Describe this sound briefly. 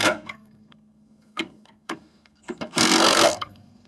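A socket wrench tightening the shock absorber mounting bolt on a Land Rover Defender's rear axle, in three short loud bursts of rapid rattling with a few light clicks between.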